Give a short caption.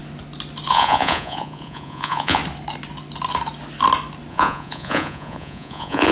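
Thin, flaky pieces of ice being bitten and chewed close up: a rapid, irregular series of crisp crunches, with a few louder bursts of crunching.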